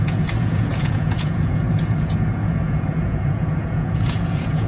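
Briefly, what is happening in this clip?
A soft, freshly baked loaf of bread torn apart by hand, with light irregular crackling and rustling from the baking paper and foil under it. A low steady hum runs underneath.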